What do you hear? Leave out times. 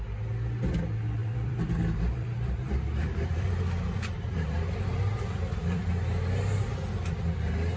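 Caterpillar 3306 inline-six diesel in a 1999 Ford Sterling truck, running loudly under load. Its note rises and drops several times, as on gear changes.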